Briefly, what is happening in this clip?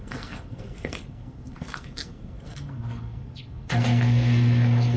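Scattered clinks and taps of terracotta flower pots and a garden trowel being handled.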